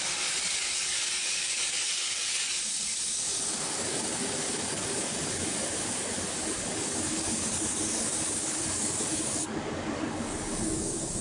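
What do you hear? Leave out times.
Factory machine noise and loud hissing, cut together from several short stretches that start and stop abruptly. Two falling whines run through it, like a spinning machine winding down.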